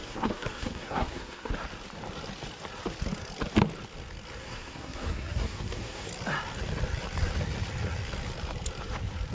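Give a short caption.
Commencal Meta v4.2 mountain bike riding down a rough dirt trail: a steady rumble of tyres over the ground, broken by many short knocks and rattles from the bike as it hits bumps.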